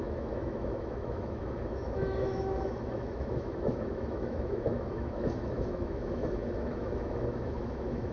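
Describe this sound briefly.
Steady rumble, rail noise and wind of a moving Indian passenger train, heard from an open coach door while it runs alongside a line of goods wagons on the next track.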